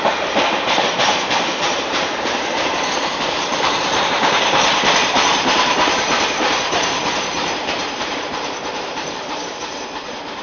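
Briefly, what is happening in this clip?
Norfolk Southern Triple Crown RoadRailer train rolling past, its wheels clicking rhythmically over the rail joints.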